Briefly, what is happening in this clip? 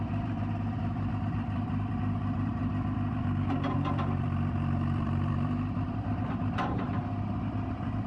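John Deere 350 crawler loader backhoe's engine running.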